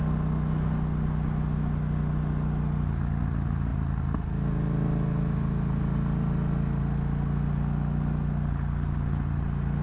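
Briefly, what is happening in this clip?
Yamaha MT-07's 689 cc parallel-twin engine running while the bike is ridden along a dirt road. The engine note shifts in pitch a few times as the throttle and gears change.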